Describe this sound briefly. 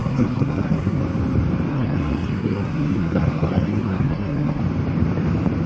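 Hidromek 300 LC-3 tracked excavator's diesel engine running steadily under working load while it digs and lifts a full bucket, with wind buffeting the microphone.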